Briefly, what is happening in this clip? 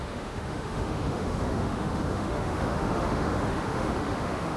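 Storm surf breaking and rushing against the shore, with wind.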